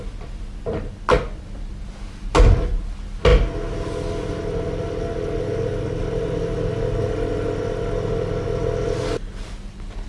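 A few sharp knocks, then a steady electric hum for about six seconds that cuts off suddenly.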